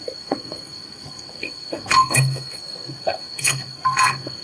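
Metal fork and spoon clinking sharply against a glass bowl four times in the second half, between small wet chewing and mouth clicks picked up close by a clip-on mic.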